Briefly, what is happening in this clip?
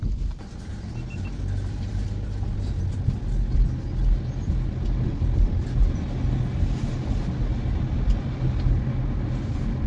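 Car driving through city streets, heard from inside the cabin: a steady low rumble of engine and tyre noise.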